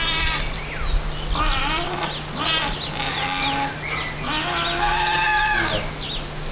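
Several animals calling, with long drawn-out calls at different pitches overlapping in bursts.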